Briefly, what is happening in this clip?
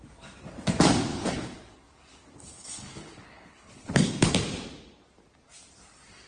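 Bodies landing on tatami mats as partners are thrown in kneeling aikido practice.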